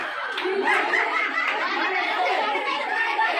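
A group of women chattering and laughing together, several voices overlapping.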